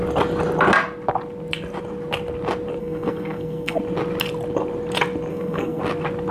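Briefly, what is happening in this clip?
Close-miked chewing and mouth sounds of someone eating biryani rice, paneer and potato by hand: many short wet smacks and clicks, with a steady hum underneath.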